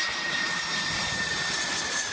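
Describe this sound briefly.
Boeing 747-400's four General Electric CF6-80C2 turbofan engines passing low overhead on final approach.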